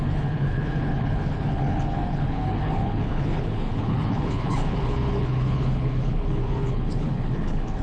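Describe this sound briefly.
Kubota M7060 tractor's diesel engine running steadily as it drives, with a fainter whine that glides up and down in pitch.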